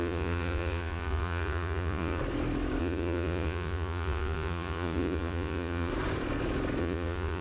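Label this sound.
dirt bike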